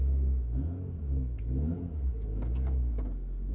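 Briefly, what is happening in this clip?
An off-road 4x4's engine revving up and down over and over.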